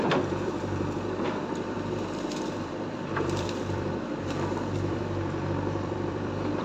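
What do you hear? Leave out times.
JCB backhoe loader's diesel engine running steadily while its backhoe bucket breaks down a brick wall.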